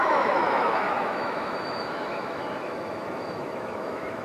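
Freewing 90 mm F-18 RC jet's electric ducted fan whining as it flies past, its pitch dropping sharply during the first second as it passes, then a fainter steady high whine as it draws away.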